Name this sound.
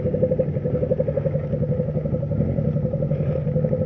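motorcycle engine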